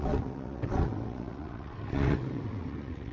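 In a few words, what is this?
tractor engine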